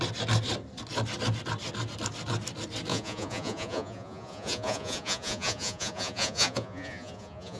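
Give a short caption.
Abrasive scouring of a metal refrigerant pipe on a chest deep freezer.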